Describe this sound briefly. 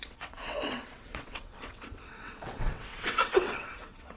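Two people slurping and chewing chow mein straight off their plates without using their hands. Snatches of stifled laughter come in between.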